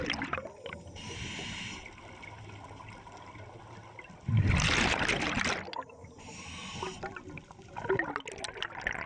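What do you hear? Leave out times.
Scuba diver breathing through a regulator underwater, heard close.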